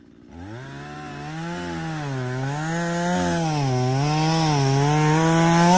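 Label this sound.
chainsaw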